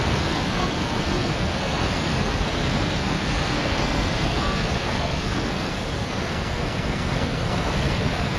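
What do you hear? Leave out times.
Steady roar of Niagara Falls, a dense rushing noise of heavy water falling into the gorge.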